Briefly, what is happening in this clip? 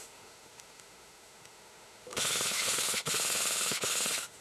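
Rustling of brush and pine branches as a player moves through the scrub.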